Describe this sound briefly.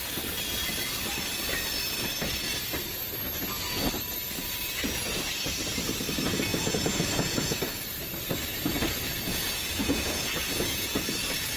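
Freight train of tank cars and covered hoppers rolling past at track side, the wheels clanking over a rail diamond crossing again and again, with a high wheel squeal above the steady rumble.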